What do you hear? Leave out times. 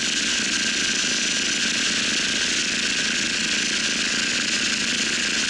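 Tandem paramotor's engine and caged propeller running steadily in flight, heard close up from the harness.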